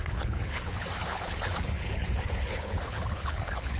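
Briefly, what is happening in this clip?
Steady wind rumble on the microphone over a wash of moving water.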